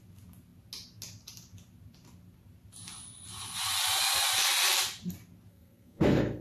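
Cordless impact driver running for about two seconds, driving a bolt into a hard plastic drill housing, after a few light handling clicks. A single loud knock follows about five and a half seconds in.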